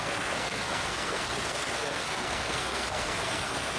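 Many freestyle swimmers kicking and stroking through the water, a steady rushing splash with no breaks.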